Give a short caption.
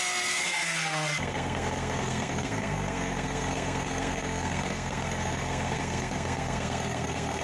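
Tuned two-stroke engine running hard under dyno brake load, its pitch wavering up and down as the rpm fluctuates.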